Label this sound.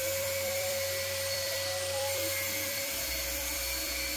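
CNC router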